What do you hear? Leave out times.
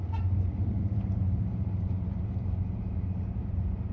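CSX GP38 diesel locomotives idling with a steady low rumble.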